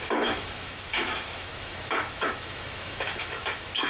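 Scattered short knocks and clicks at uneven intervals, the strongest about a third of a second in, over a faint hiss, played through a laptop speaker.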